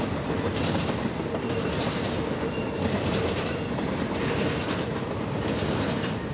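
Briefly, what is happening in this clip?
Double-stack intermodal freight train rolling past: a steady rumble with a regular clickety-clack of steel wheels over rail joints.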